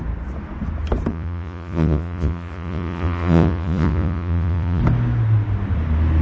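Evaporator being fitted into the heater/AC box: irregular knocks and clicks of parts being handled and pushed into place. Under them runs a steady low hum.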